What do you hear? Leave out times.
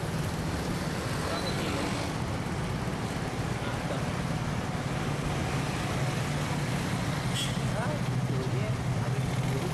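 Engine and road noise from a vehicle moving through city traffic.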